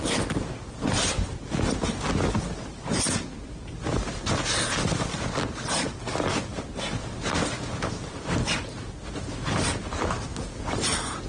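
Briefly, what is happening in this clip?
Bedding rustling and scuffing as a wet Havanese puppy wriggles and burrows in the blankets to rub itself dry. It comes as irregular, short, faint rustles.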